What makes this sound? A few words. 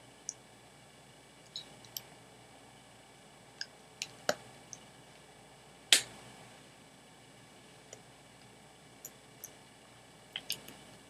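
hands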